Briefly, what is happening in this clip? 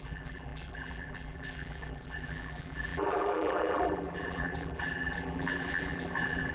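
Amtrak ACS-64 electric locomotive's air horn sounding chords as the train approaches.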